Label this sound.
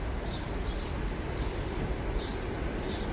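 bird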